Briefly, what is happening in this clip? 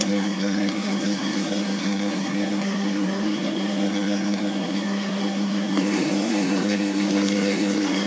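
Woodturning lathe running with a steady, even hum as a hand-held turning tool shaves a spinning carrot.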